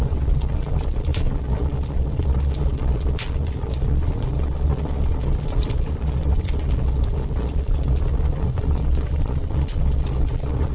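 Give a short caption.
Steady low rumbling noise with scattered sharp crackles and clicks over it.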